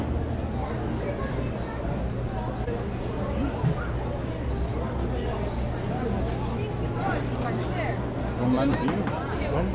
Public Market, Curitiba, Brazil
Largest public market in Curitiba, Brazil
Paraná, Brasil